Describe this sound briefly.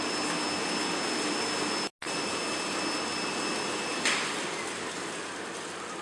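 Water churning and bubbling hard in the stainless-steel tank of a meat defrosting and washing machine, over a steady motor whine. It starts abruptly.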